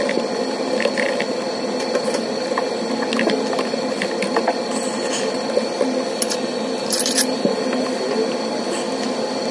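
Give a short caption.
Typing on a MacBook Pro laptop keyboard: faint, scattered key clicks over a steady background hum.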